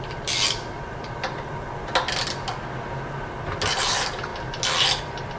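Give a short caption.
Hand ratchet wrench clicking in about eight short runs, the later ones longer, as it runs down the bolts that hold a pressure washer's pump head on after new O-rings are fitted.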